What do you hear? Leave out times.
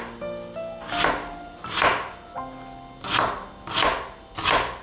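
Chef's knife cutting a carrot on a bamboo cutting board.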